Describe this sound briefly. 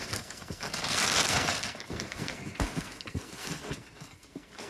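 Clear plastic wrapping crinkling and rustling as it is cut and pulled off a mattress.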